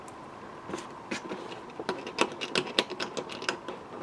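Light, irregular clicking and tapping of small metal paper brads and cardstock being handled by hand, starting about a second in and running in quick uneven ticks.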